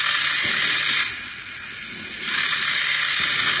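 Small DC gear motor with a plastic gearbox whirring in two runs of a bit over a second each, with a quieter gap between. It speeds up when the light sensor is covered and slows or stops when light reaches it.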